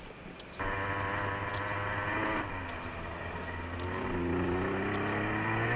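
Traxxas Revo nitro RC truck's two-stroke glow engine running, heard through a camera mounted on the truck. It cuts in suddenly about half a second in and rises in pitch near the end as the throttle opens, after a second of rushing noise.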